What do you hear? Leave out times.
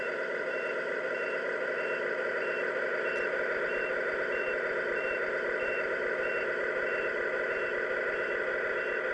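1/14 Tamiya King Hauler RC semi truck's sound unit playing a simulated diesel truck engine running steadily.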